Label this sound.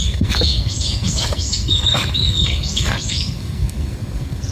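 bird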